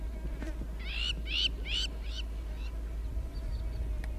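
A bird calling five short notes in quick succession, each rising then falling in pitch, over a steady low rumble.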